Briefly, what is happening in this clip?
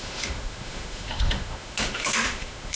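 A string of clicks, knocks and short scrapes from tools and wood being handled on a workbench: a cordless drill set down, a locking face clamp released and lifted off, and a poplar door frame shifted and picked up.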